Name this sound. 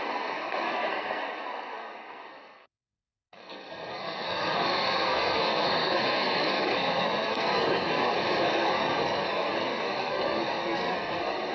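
bus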